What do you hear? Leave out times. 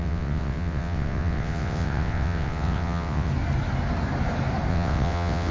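Steady low rumble of city road traffic, with faint voices of passers-by.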